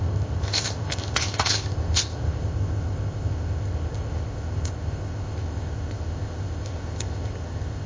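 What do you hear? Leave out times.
Dry kibble rattling and clicking in the plastic tubes of a treat-tower puzzle feeder as a cat paws them round.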